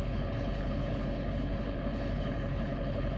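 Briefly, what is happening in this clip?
Piper PA-28's piston engine and propeller running steadily, heard from inside the cockpit, as the plane lands and rolls out on the runway.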